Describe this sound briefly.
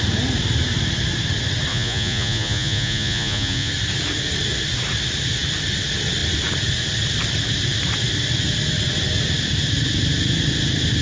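Steady insect chorus, ringing in several high bands, over a low background rumble.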